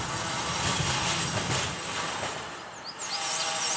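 Outdoor ambience: a low rumble that fades away over the first two to three seconds, then a few short high chirps near the end.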